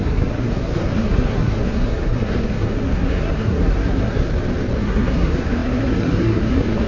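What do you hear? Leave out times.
TVS Apache RR 310's single-cylinder engine running steadily at highway speed, mixed with wind rush and road noise.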